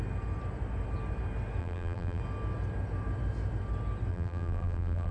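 Diesel locomotives idling with a steady low rumble that swells a little about four and a half seconds in, and a faint beeping tone that comes and goes.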